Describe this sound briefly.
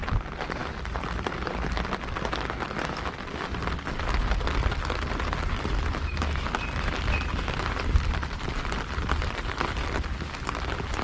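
Steady rain falling: an even hiss scattered with many small drop ticks.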